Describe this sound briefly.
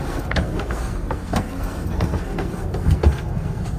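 Footsteps climbing wooden stairs: irregular soft thuds and clicks over a steady low rumble.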